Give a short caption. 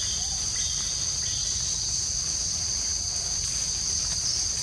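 Steady chorus of insects trilling on two high pitches without a break, over a constant low rumble.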